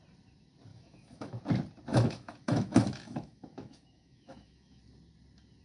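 A quick run of sharp knocks and clatters from parts being handled inside the plastic base of a twin-tub washing machine, packed into about two seconds starting one and a half seconds in, with one softer knock a little later.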